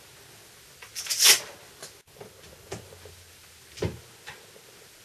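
Handling noises from a power tool and tools on a wooden workbench: a short scraping rustle about a second in, then a sharp click, a knock a second later and a few light ticks.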